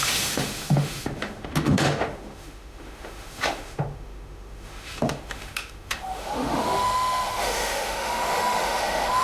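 Knocks and clicks of a laptop being set down and opened on a table. About five and a half seconds in, a steady whirring with a thin whine starts up as the laptop runs.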